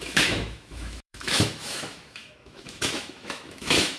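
Gift-wrapping paper being torn and pulled off a cardboard box by hand, in four short ripping swishes about a second apart.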